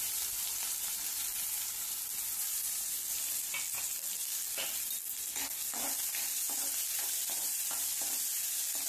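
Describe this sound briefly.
Chopped onions sizzling as they fry in hot oil in a kadai, a steady high hiss.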